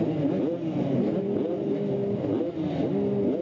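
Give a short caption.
A line of motocross bikes.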